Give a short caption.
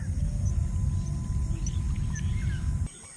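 Wind buffeting the microphone as a low rumble, with small birds chirping now and then.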